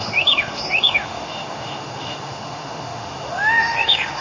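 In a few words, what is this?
bird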